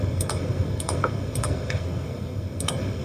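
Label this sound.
computer mouse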